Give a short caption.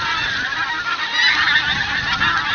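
A large flock of pink-footed geese calling in flight overhead: a continuous, dense chorus of many overlapping honking calls.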